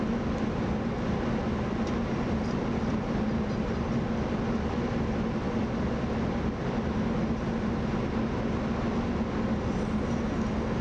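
Car ferry under way: its engine runs with a steady, constant drone and hum that does not change.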